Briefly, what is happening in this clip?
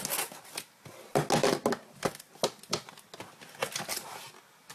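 Plastic shrink-wrap being torn and crinkled off a hockey card box, with small taps and scrapes as the box is handled.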